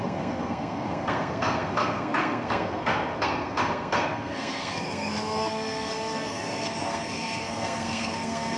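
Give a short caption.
Workshop noise.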